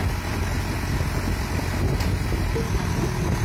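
Caterpillar backhoe loader's diesel engine running steadily, with one brief click about one and a half seconds in.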